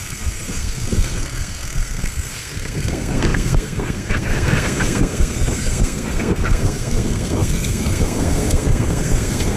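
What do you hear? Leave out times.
Mountain bike riding down a dirt singletrack: tyres rumbling over the rough ground with a continuous clatter and rattle from the bike, and wind buffeting the microphone.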